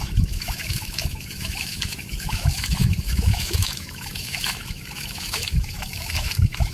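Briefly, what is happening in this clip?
Shallow floodwater splashing and trickling as a wet net rope is hauled in by hand, water spraying and dripping off the line. Irregular low thuds run underneath.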